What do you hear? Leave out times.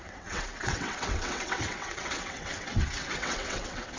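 Plastic treat bag crinkling and rustling in a hand.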